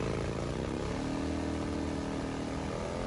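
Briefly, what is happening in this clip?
Nitro-burning Harley drag motorcycle engine during a burnout, its pitch climbing as it revs.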